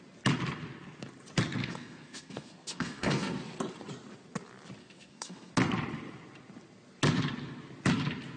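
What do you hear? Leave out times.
Basketball bouncing on a hardwood gym floor.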